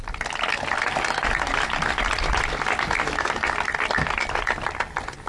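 Audience applauding for a graduate: a dense patter of many hands clapping that thins out and dies away toward the end.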